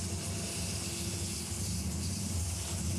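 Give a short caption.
Multi-Hire STR701 17-inch rotary floor sander running steadily just after switch-on, with a strong hiss and a steady motor hum as its 80-grit sheet works over wet concrete.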